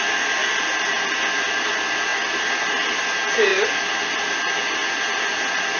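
KitchenAid stand mixer running steadily, its motor giving a constant whir with a high whine as it beats a creamed butter, sugar and flour batter while eggs are added.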